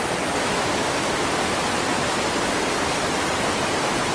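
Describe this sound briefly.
A waterfall's steady rush of falling water, even in level, more hiss than low rumble.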